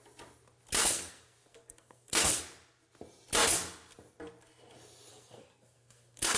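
DeWalt pneumatic brad nailer firing brad nails into a door jamb: four sharp shots, three about a second apart and the last near the end, each with a short tail of air.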